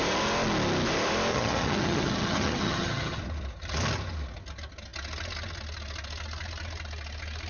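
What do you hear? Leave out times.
The engine of a lifted 1941 Ford truck mudder running loud. The throttle is blipped a few times.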